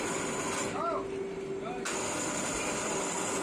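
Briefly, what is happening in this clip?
Gantry crane's electric motors running as the crane moves a stack of concrete railway sleepers, a steady noise with a high whine.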